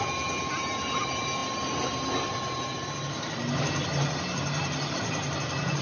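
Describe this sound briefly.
Steady drone of heavy machine-shop machinery running.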